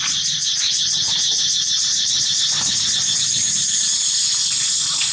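Steady, high-pitched insect chorus with a fast pulsing trill, and a few faint short ticks or rustles.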